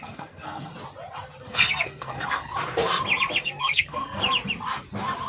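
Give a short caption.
Muscovy ducklings peeping: runs of short, high, rapid peeps, repeated again and again.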